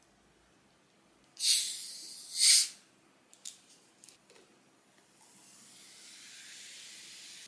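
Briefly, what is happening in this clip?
A plastic bottle of Coca-Cola Zero being twisted open.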